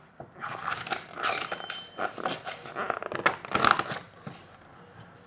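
A picture book's paper page being turned and handled, rustling and crinkling, stopping about four seconds in.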